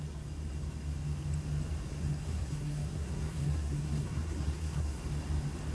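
Room tone: a steady low hum with nothing else distinct.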